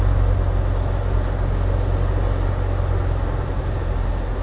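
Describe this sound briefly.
Steady cabin noise of a light aircraft on final approach: engine drone and airflow.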